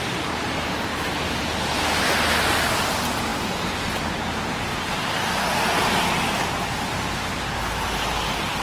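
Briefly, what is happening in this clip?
Road traffic passing one vehicle at a time.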